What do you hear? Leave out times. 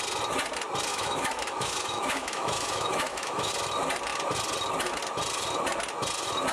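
1905 Reid 15 hp two-cycle hot-tube oilfield engine.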